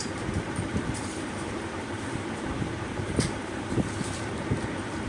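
A steady background hum with a few light clicks and rustles as earrings in plastic packets are handled.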